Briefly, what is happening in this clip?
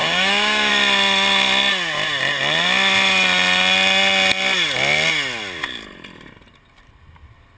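Gas chainsaw revving at full throttle several times, its pitch dipping and climbing again, while cutting through a pine limb.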